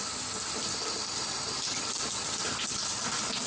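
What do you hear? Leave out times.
Handheld shower head spraying water against the tiles.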